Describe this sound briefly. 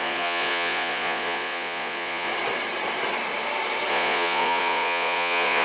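Hankyu 1000 series electric train running, its IGBT-VVVF inverter and permanent-magnet synchronous motors giving a whine of several tones that slowly climbs in pitch, over wheel and rail noise.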